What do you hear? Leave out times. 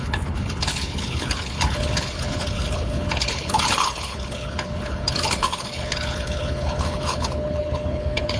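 Coins clinking and dropping through a meal-ticket vending machine, with short clicks from its buttons and mechanism.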